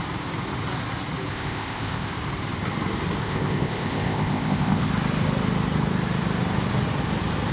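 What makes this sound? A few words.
ambient noise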